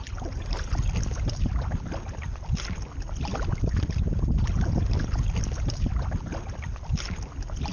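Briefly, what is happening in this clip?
Kayak paddle strokes dipping and splashing beside the hull as it moves through choppy water, with wind rumbling on the microphone.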